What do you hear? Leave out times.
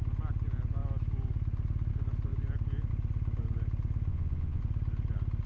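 Motorcycle engine idling steadily with an even, fast pulse.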